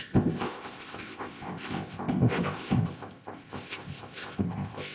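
Plastic shopping bags rustling and crinkling as groceries are unpacked, with scattered knocks and clatters of items being handled and set down.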